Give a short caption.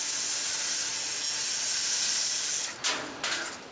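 600 W YAG laser cutter cutting steel plate.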